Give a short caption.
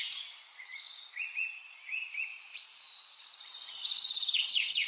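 Baking paper crinkling as it is unrolled and peeled off a thin layer of set white chocolate, which cracks into shards.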